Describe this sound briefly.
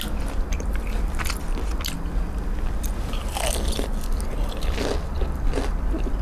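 Close-miked biting and chewing of a crispy fried breaded chicken finger: a run of small crisp crunches and wet chewing.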